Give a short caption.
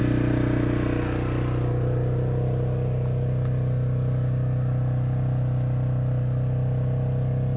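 Single-cylinder dirt bike engine running steadily while riding.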